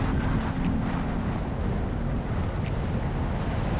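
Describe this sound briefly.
Wind buffeting the microphone of a camera skiing fast downhill: a loud, steady rush with the hiss of skis on packed groomed snow underneath and a few faint ticks.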